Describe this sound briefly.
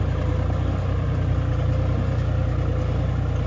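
John Deere 5105 tractor's three-cylinder diesel engine running steadily under load as it pulls a mouldboard plough through the soil.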